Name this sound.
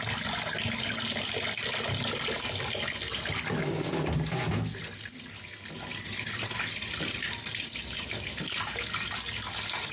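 water tap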